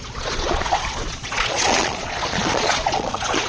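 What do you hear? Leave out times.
Shallow muddy pond water splashing and sloshing in irregular bursts as people wade and work a bamboo polo fish trap.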